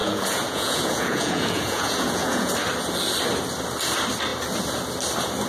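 Paper worksheets being handed out: rustling with scattered light clicks and knocks, and faint low voices in the room.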